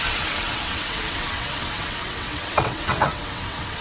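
Raw chicken pieces sizzling in hot oil with sautéed onion, garlic and ginger in a pot, a steady hiss that is loudest just after the meat goes in. Two short knocks come a little under three seconds in, over the hum of a noisy range hood.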